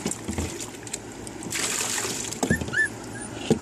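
Hunting-dog puppy whining briefly, two short high whimpers about three seconds in, while bath water sloshes and splashes around it in a plastic cooler.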